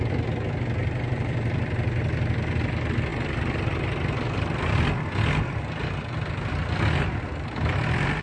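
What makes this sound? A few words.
excavator engine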